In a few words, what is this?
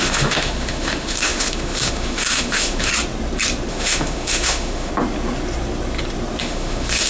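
sandpaper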